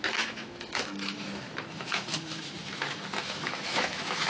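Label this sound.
paper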